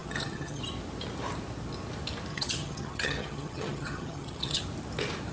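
Fingers fishing in a jar of pickled gherkins, the brine giving several short wet splashes and drips, most of them in the second half.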